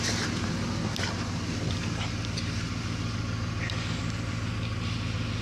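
Chevrolet Caprice engine idling steadily while it powers a 1500 W inverter as a backup generator, with a few light clicks over the hum.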